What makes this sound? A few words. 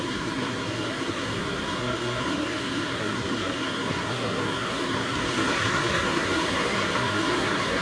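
electric kettle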